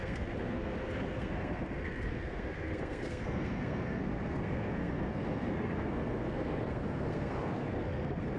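Steady rushing noise of wind over the microphone while riding a 3000 W 48 V electric dirt bike, with a faint steady whine underneath.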